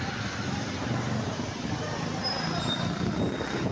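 Steady city traffic and street noise, with voices in the background and a couple of faint, brief high tones after the middle.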